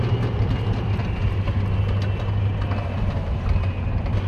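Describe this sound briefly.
Diesel engine of a tracked AAV7 amphibious assault vehicle running with a steady low drone, its pitch stepping up slightly a couple of times.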